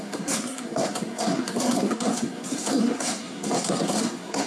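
Spatula scraping and stirring wheat flour as it dry-roasts in an iron kadhai, in quick repeated strokes about two to three a second. The flour is nearly roasted to a light brown.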